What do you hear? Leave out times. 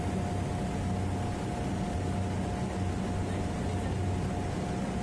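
Steady machinery drone of running chiller-plant equipment: a low hum under an even rush of noise.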